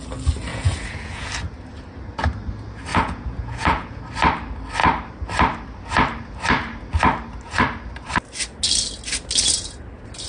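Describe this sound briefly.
Gloved hands toss shredded chicken in a stainless steel bowl.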